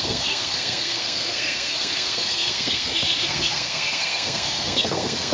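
Steady hiss of rain and traffic on a wet road, with cars passing through standing water.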